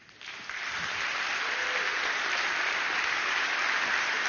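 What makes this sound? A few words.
audience applause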